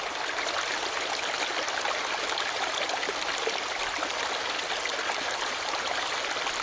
中路坑溪, 桃米里 Puli Township - Stream sound
Stream sound
Zoom H2n Spatial audio
Puli Township, 投68鄉道73號, 13 July 2016, ~07:00